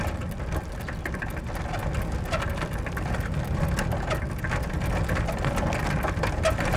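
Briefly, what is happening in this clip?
Bicycle ridden slowly and continuously: a steady mechanical rattle with dense fine clicking, and a few sharper clicks here and there.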